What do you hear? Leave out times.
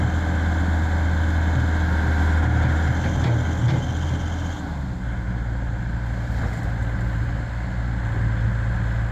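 Takeuchi TB070 hydraulic excavator's diesel engine running under hydraulic load as the boom and bucket work and the machine swings and tracks.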